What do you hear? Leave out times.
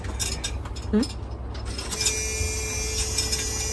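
Step-van food truck's ignition tried on a dead battery: a few faint clicks.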